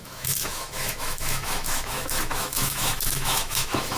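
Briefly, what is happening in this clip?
Kitchen knife cutting through the dry, rough skin and fibres of a ripe luffa gourd on a plastic cutting board.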